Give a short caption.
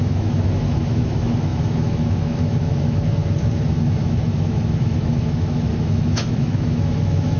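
Hydraulic excavator's diesel engine running steadily under load as the boom and bucket are worked, heard from the cab.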